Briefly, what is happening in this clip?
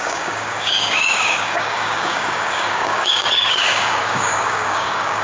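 Birds calling.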